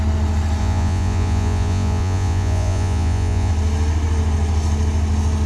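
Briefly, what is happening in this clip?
Heavy construction machine's diesel engine running steadily under load, a deep, even rumble with a faint pitched drone above it that rises and falls a little.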